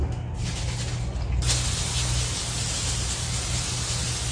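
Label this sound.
cooking spray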